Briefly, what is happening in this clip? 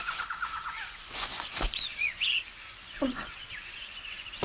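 The tail of a loud crash dies away, leaving forest ambience: birds trilling and chirping, with a few sharp clicks.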